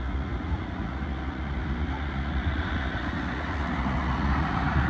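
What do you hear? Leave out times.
Passing motor vehicle traffic.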